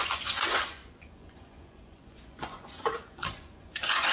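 Onion powder being shaken from a spice shaker onto a steak: a spell of short, rustly shakes, a few light clicks, then a longer spell of shakes near the end.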